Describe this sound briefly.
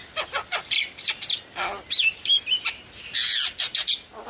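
Javan myna singing vigorously.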